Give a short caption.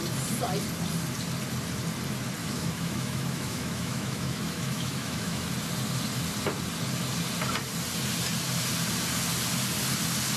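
Fried tofu sizzling in a frying pan with sautéed garlic, ginger and chili paste as it is stir-fried with a wooden spatula, the spatula knocking against the pan a few times. A steady low hum runs underneath.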